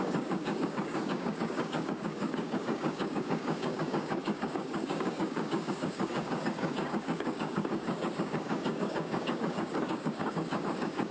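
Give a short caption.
GWR 2800-class 2-8-0 steam locomotive No. 2857 running along the line, heard from the front of the engine as a steady, dense running noise.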